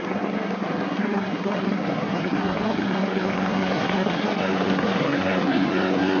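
Schweizer 300 (Hughes 269)-type light piston helicopter flying low overhead: a steady drone of engine and rotor that grows a little louder over the first few seconds.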